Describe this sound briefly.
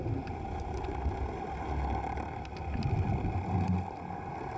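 Underwater sound through a GoPro housing: a steady motorboat-engine drone, with irregular low bubbling rumbles of a diver's breathing and scattered faint crackling clicks.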